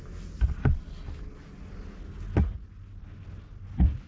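Four dull thumps, two close together about a second in, one past the middle and one near the end, over a low steady hum.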